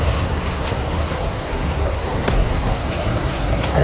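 Shallow river running over stones, a steady rushing hiss, with a single sharp click about two and a half seconds in.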